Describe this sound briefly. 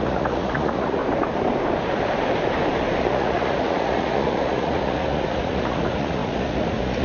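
Ocean surf breaking and washing over a cobble beach in a steady rush, with wind buffeting the microphone.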